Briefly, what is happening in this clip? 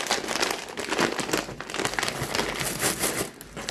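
M&M's candies pouring out of a plastic wrapper into a metal tin, a dense rattle of hard candy shells on metal, with the wrapper crinkling. Scattered clicks come first.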